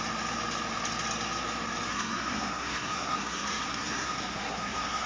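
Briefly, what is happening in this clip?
Farm tractor engine running steadily under load as it drives a rotary tiller and bed-former through loose soil.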